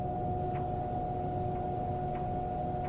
Grevenbroich, Germany - Rotation tones inside the wind generator
Recorded with a contact microphone this is the sound inside the metal tower of the wind generator. The wind is strong and the propeller at the top turns quite fast.
2 November 2012, ~16:00